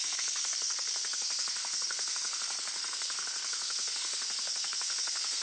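Small air-cooled two-stroke engine running on compressed air from a compressor instead of fuel: a fast, even chatter of pulses over a steady hiss of air.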